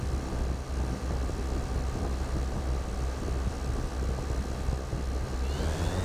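Cessna light aircraft's piston engine and propeller running steadily at low power, then rising in pitch about five and a half seconds in as the engine speeds up.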